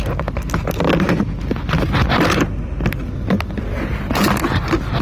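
Handling noise from a phone moved about by hand: rubbing, scraping and small knocks, with louder rustles about a second in, midway and near the end. Underneath is a steady low rumble of a car cabin.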